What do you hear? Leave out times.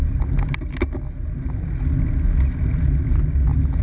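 Steady low rumble of wind buffeting and tyre roll picked up by a handlebar-mounted camera on a moving bicycle.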